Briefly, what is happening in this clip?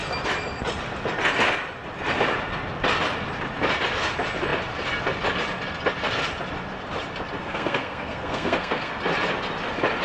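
Tezgam Express passenger coaches rolling past as the train departs. The wheels clack over rail joints in a steady stream of irregular clicks over a continuous running rumble.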